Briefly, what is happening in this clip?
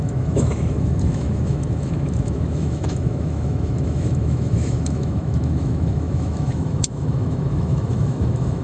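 Car running steadily along a snow-packed road, heard from inside the cabin: a constant low rumble of engine and tyres. A few sharp clicks or rattles cut through it.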